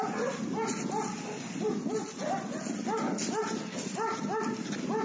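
German Shepherd dog yelping and barking over and over in short, rising-and-falling yips, about three a second.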